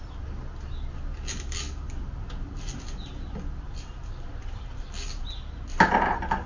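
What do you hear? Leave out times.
Blue corrugated plastic conduit being handled and fed over wires: scattered light clicks and rustles.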